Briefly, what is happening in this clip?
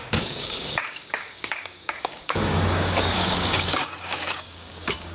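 BMX bike riding sounds: a string of sharp knocks and metal clanks from landings and the bike hitting a steel handrail.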